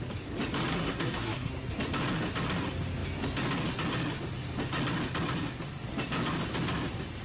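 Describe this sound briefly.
Passenger train cars rolling past close by.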